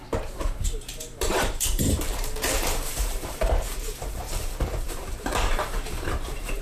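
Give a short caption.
Retail card boxes and their plastic wrapping being handled on a table: irregular rustles, taps and knocks, with a few sharper knocks as boxes are set down.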